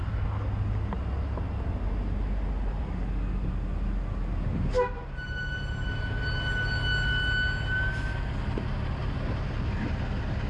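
Heavy truck's diesel engine idling with a steady low hum. A sharp metallic clank comes just past halfway, then a steady high whistling tone that lasts about three seconds.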